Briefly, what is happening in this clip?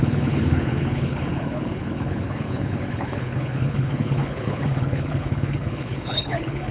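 A motorcycle engine idling steadily close by, with faint voices in the background.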